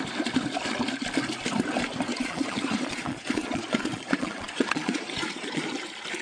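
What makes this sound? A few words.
pouring water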